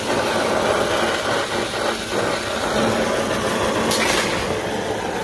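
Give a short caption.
Brazing torch flame burning steadily while the copper liquid line is brazed (sweated) into the TX valve, a continuous rushing sound.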